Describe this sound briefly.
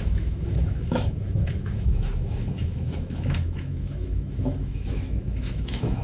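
Scattered light clicks, knocks and scuffs over a steady low rumble: handling noise and movement around a handheld camera in a small stone crypt.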